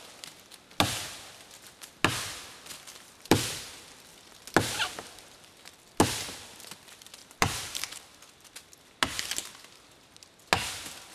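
Re-hafted Fiskars axe chopping into a hard, dead sugar maple trunk: about nine strikes at a steady pace of roughly one every second and a quarter, each a sharp crack that dies away quickly, with a little splintering crackle after some blows.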